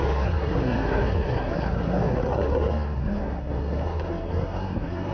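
ATV engine running under changing throttle, its pitch rising and falling as it is worked.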